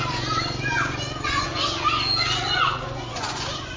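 Children calling out and shouting as they play, their high voices rising and falling in short bursts, over a steady low engine hum.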